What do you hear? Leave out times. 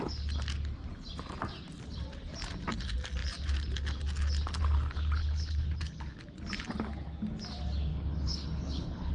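Street cats crunching dry kibble from plastic bowls, with scattered sharp clicks, two of them loud, while small birds chirp over and over in the background.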